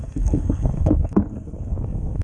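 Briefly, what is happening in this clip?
Choppy sea slapping and splashing against a fishing kayak's hull, with wind buffeting the microphone and irregular knocks from the boat and gear.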